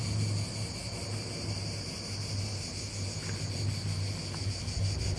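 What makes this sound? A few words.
cicada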